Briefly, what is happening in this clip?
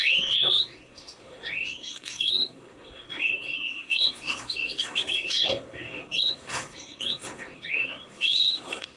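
European goldfinch twittering: a run of short, bright notes, each sliding downward, repeated in quick bursts with brief pauses throughout.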